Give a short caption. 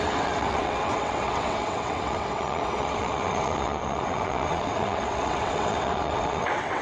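Canadian Pacific continuous welded rail train's rail-carrying cars rolling past at steady speed, a continuous rumble with several steady high tones from the wheels and rails.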